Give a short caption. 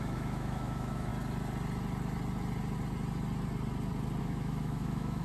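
Bolens 1250 garden tractor's engine running steadily at working speed while the tractor drives and works its front loader.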